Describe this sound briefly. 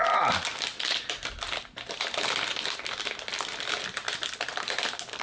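Plastic candy wrapper crinkling with many small crackles as it is handled and pulled open by hand.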